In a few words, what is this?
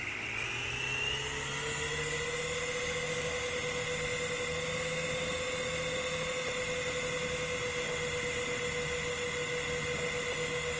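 toy helicopter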